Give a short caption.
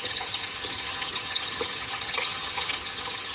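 Chopped peppers and green onions sizzling in hot oil in a nonstick wok, stirred with chopsticks. A few sharp taps come first.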